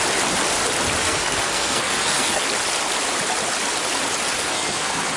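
River rapids rushing over rocks, a loud and steady whitewater roar.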